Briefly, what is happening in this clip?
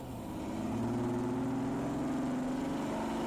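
Car engine running under way with road noise, heard from inside the cabin.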